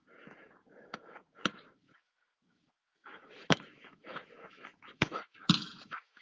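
Soccer ball being dribbled: about six sharp knocks of foot on ball and feet on the ground amid shuffling steps, with a short pause a little past one and a half seconds in and the hardest touches in the second half.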